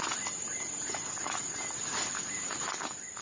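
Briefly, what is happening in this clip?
Steady high-pitched drone of insects.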